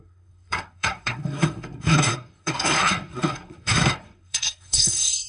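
A long drill bit rubbing and scraping in the grommeted hole through a metal panel as it is pushed and pulled by hand to fish a cable through. It makes a quick run of short rasping strokes, then a few high squeaks near the end.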